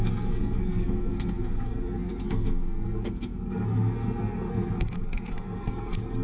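Ford Fiesta Rally3's turbocharged three-cylinder engine running steadily at low revs, heard from inside the cabin. Near the end come several sharp clicks and knocks from a hand handling the in-car camera.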